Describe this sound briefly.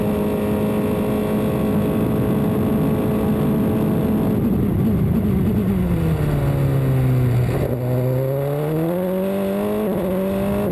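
Open-wheel single-seater race car's engine, heard onboard, running at steady high revs.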